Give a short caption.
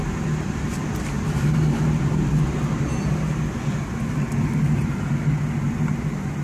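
Downburst winds blowing hard through trees in torrential rain: a steady, dense rush with a deep rumble underneath and a few faint ticks of drops striking.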